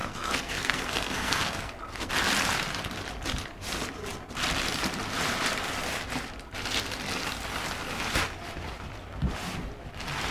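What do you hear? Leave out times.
Thin black plastic courier bag crinkling and rustling in irregular bursts as it is torn open and pulled off a cardboard box.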